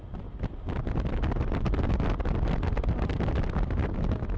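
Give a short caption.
Wind buffeting the microphone over the rumble of skateboard wheels rolling downhill on asphalt, with many sharp clicks and clacks.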